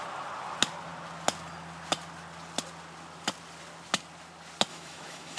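Hatchet chopping into the base of a small spruce's trunk: about nine sharp, evenly paced blows, roughly one and a half a second.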